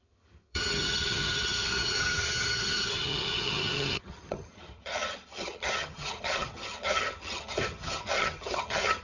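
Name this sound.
hand tool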